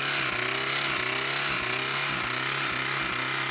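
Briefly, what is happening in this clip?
A vehicle engine running loudly.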